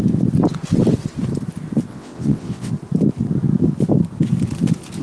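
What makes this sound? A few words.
dog splash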